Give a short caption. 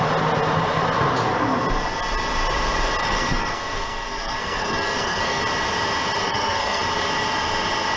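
Metal lathe turning an aluminium alloy wheel while a carbide boring bar cuts its center bore.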